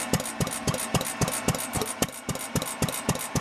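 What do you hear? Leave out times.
Fairbanks Morse ZC stationary single-cylinder engine running steadily after repairs, with a rapid, even exhaust beat and mechanical clatter.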